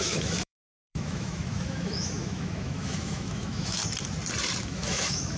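Outdoor background with a steady low rumble that cuts out completely for a moment about half a second in. About three and a half seconds in come three short crackling rustles of dry fallen leaves, and a faint rising chirp is heard earlier.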